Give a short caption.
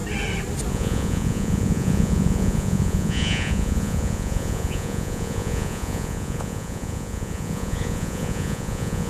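Honey bees buzzing around the entrance hole of a cardboard swarm trap that a swarm has moved into, a steady low hum that swells and eases. A few brief high chirps sound over it.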